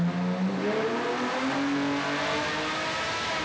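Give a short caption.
Air-cooled engine with 3D-printed four-valve cylinder heads running at full load on an engine dyno through a simulated race lap. The revs rise and fall again and again like gear changes.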